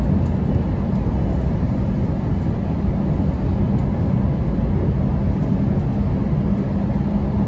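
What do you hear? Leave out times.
Steady running noise of an electric commuter train heard from inside the carriage.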